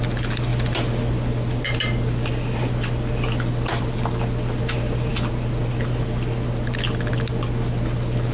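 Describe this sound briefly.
Eating at a table: a fork clicks now and then against a plate, with chewing sounds between. A steady low hum runs underneath.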